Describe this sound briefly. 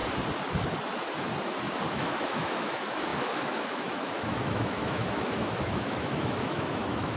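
Steady wash of sea surf with wind buffeting the microphone.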